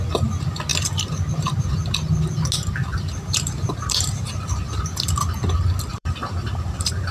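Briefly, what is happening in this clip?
Close-up chewing of syrupy Indian sweets: soft, wet mouth sounds with scattered small clicks.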